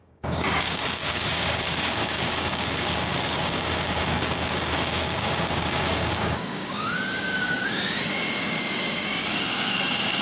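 Arc welding on a steel tube frame: an even crackling hiss that starts suddenly about half a second in and cuts off sharply about six seconds later. Then a cordless drill boring into the steel, its motor whine rising in pitch in several steps as the trigger is squeezed harder.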